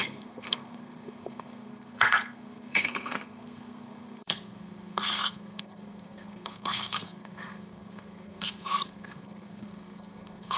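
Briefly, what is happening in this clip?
Metal spoon clinking and scraping against small china bowls as spices and paste are spooned out and tipped onto raw chicken, in a string of separate clinks.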